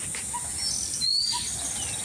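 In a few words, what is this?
bird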